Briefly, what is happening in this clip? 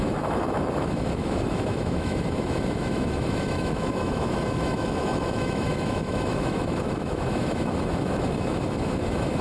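Wind rushing over the onboard camera of a Multiplex EasyStar RC plane in flight.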